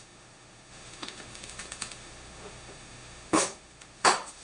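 Plastic bottles being handled: a run of light clicks and taps, then two sharp plastic clicks about 0.7 s apart near the end.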